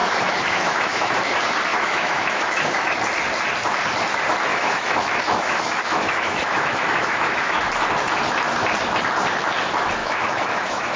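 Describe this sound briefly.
Audience applauding.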